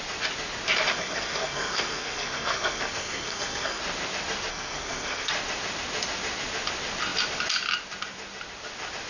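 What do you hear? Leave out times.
Irregular clicks and metallic taps as a Hella Supertone horn and its bracket are handled and fitted against the car's front brace, some in quick clusters, over a steady hiss.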